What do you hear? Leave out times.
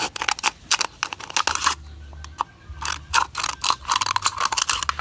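Scissors cutting a thin aluminium drink can: a long run of sharp snips and crinkling metal, in several bursts with short pauses.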